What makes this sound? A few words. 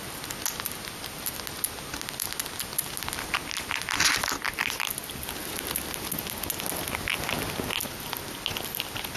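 squirrel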